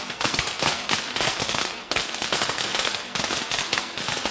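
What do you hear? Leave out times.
A string of firecrackers going off in a rapid, continuous crackle of bangs.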